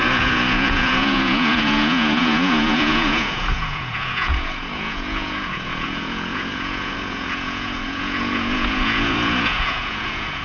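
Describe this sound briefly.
KTM EXC-F 250 single-cylinder four-stroke dirt bike engine under way, revving up and backing off over and over as the bike accelerates and slows.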